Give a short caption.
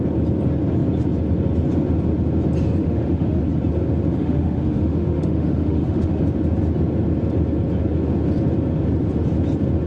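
Steady cabin noise of an Airbus A321 in flight, heard from a window seat over the wing.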